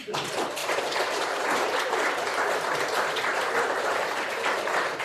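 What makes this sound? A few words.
audience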